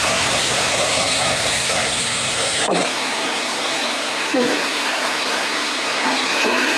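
Steady hiss of background ambience, cut off by a sharp click a little under halfway through. After that a quieter background with a few soft knocks, fitting a carpenter working on a timber beam by hand.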